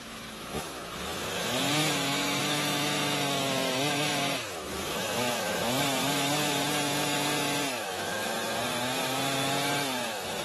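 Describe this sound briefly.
Chainsaw running while its bar shaves and smooths the inside of a log's saddle notch, used as a finishing tool.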